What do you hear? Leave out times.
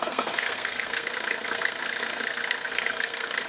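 A 1989 Chevy K1500 pickup's engine idling steadily. It cuts in suddenly a moment in.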